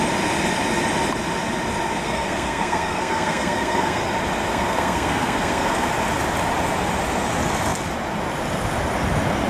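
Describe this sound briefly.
A freight train of covered steel wagons rolls past and away along the track with a steady rumble of wheels on rail.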